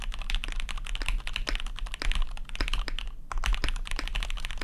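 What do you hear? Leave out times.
Steady typing on a KBD75 v3.1 custom mechanical keyboard with lubed Gateron X R2 switches, a polycarbonate plate and PBT keycaps.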